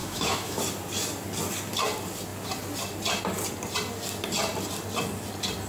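Wooden spatula scraping and rubbing across a non-stick frying pan, stirring sautéed onions with spice powder and salt. Short, irregular strokes come a few times a second.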